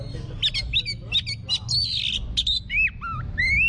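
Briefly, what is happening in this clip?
Oriental magpie-robin singing loudly in a fast, varied run of rising and falling whistles broken by harsh, buzzy notes.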